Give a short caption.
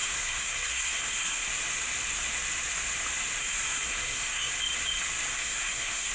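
Hot sauce heating in a pan on the stove, coming up to a boil: a steady sizzling hiss.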